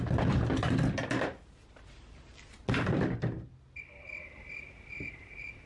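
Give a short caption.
Plastic toy figures clattering and knocking as they are toppled into a heap.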